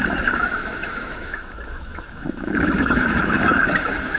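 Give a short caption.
Scuba breathing heard underwater.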